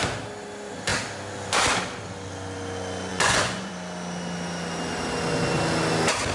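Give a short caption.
Toyota GR Supra A90's turbocharged 3.0-litre inline-six running on the dyno through a titanium HydraTech exhaust, with about seven loud, sharp bangs from the tailpipes at irregular intervals. These are the exhaust pops of a Stage 3 tune.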